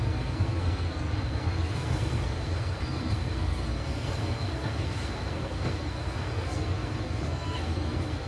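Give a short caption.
Steady low rumble of a bus in motion, heard from inside the cabin: engine and road noise with a faint steady high whine.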